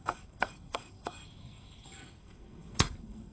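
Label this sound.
knife chopping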